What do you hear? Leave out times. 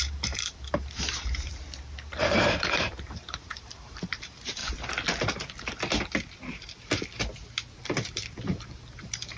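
A cat eating dry kibble: faint, irregular crunching and chewing, with a few louder crunches now and then. A low steady hum runs underneath.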